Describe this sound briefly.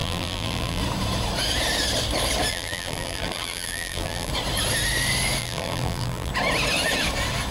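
Radio-controlled monster trucks' motors and gearboxes whining in on-and-off bursts as they accelerate, drive over the dirt ramps and stop, with short pauses between runs.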